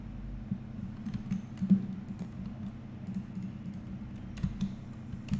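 Computer keyboard keys and mouse buttons clicking now and then, in irregular single taps over a steady low hum.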